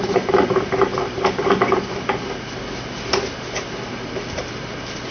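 Stop fitting being screwed by hand into a threaded 1/4-inch port of a water-cooling pump top: a quick run of faint small clicks and ticks, thinning out after about two seconds to a few isolated ticks.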